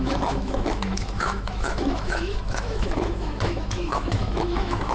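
Close-miked chewing of a mouthful of food: irregular crisp crunches and wet mouth clicks, several a second, over a faint low hum.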